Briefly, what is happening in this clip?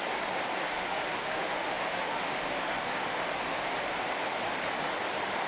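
Hard rain falling steadily, a loud, even rushing hiss.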